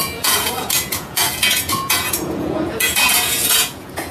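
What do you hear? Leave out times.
Kitchen utensils clinking, knocking and scraping against pots and dishes in a long run of short, irregular strikes, some ringing briefly.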